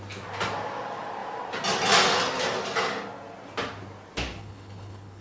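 Oven door opened with clicks, a metal baking tray slid onto the oven rack with a scrape of about a second, then the oven door shut with a thump. A steady low hum stops while the door is open and comes back as it shuts.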